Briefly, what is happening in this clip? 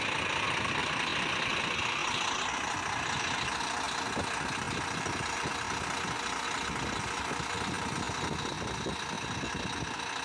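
A Volvo 9400 coach's rear-mounted diesel engine idling steadily, growing louder as it is approached from the front.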